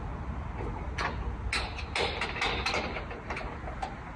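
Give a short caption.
Irregular light clicks and knocks of hardware being handled as a leg is fitted and bolted onto a Steinway Model M grand piano, over a steady low hum.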